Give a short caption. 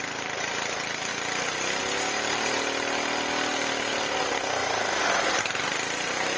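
A small garden tractor's replacement engine, taken off another snowblower, running loud and steady just after being started.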